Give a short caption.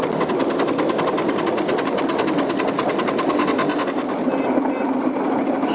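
Miniature F 444 steam locomotive running along its track.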